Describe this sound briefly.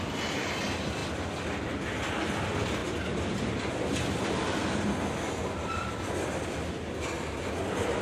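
Freight train cars (tank cars, a boxcar and covered hoppers) rolling steadily past close by: a continuous rumble of steel wheels on rail, with clacking as the wheels cross rail joints.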